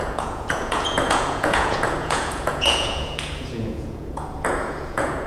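Table tennis rally: the ball clicks off the rackets and the table in quick succession for about three seconds. A short high squeak follows, then a few single clicks near the end.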